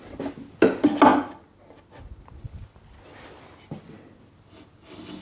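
Tools being handled against a wooden drawer and its metal slide: two sharp knocks about half a second in, then faint rubbing and small clatters as a combination square and cordless drill are set in place.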